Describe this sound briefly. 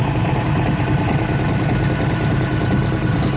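Twin-turbo Chevrolet S-10 pickup's engine idling steadily at close range.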